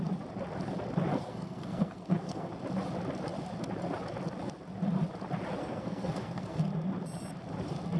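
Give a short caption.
Wind buffeting the microphone of a handlebar-mounted camera on a moving road bike: a loud, steady rushing rumble.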